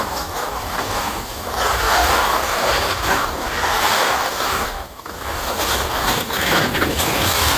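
Skis sliding and scraping on snow during a descent, with wind rushing over the microphone; the rushing noise swells and fades every second or two, with a brief lull about four and a half seconds in.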